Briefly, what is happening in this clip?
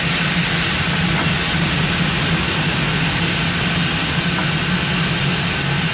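Narrow-gauge train giving a steady hiss over a constant low hum.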